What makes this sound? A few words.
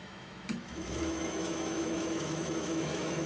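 lathe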